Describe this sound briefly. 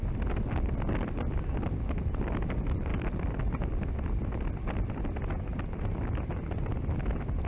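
Wind buffeting the microphone of a bicycle-mounted camera on a road bike ridden at speed. It makes a loud, steady low rumble, with frequent small clicks and knocks throughout.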